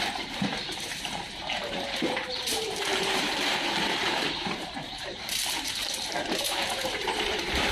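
Handfuls of dry dog kibble scattered onto a mosaic tile floor, the pellets clicking and rattling as they land, while a pack of dogs snuffles and eats them off the tiles.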